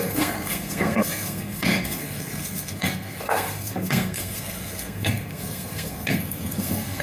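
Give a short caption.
Stiff puri dough being kneaded by hand in a stainless steel bowl.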